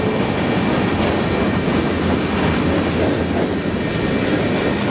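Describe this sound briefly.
Cars of a long mixed Union Pacific freight train rolling steadily past on the rails, with a thin, steady high-pitched squeal over the running noise.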